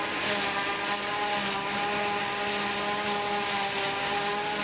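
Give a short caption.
Heavy silage-harvesting machinery running steadily: a forage harvester and tractor engines droning under load, with a steady whine over a constant rushing hiss.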